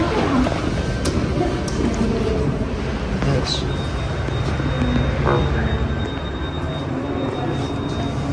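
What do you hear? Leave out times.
Indistinct background voices over a steady low hum in a large building.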